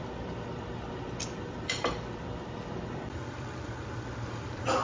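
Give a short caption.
Sweet potato balls deep-frying in hot oil in a stainless steel pot, a steady sizzle over a low hum. It is broken by a few sharp clicks and clinks of utensils against the pot.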